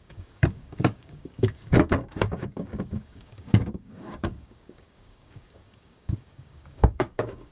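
Irregular knocks and clunks, a dozen or so sharp ones with quieter handling between, as a yacht's cabin floor hatch and the gear around it are moved.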